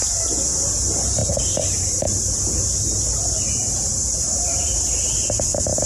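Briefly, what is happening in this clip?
Steady high-pitched drone of insects.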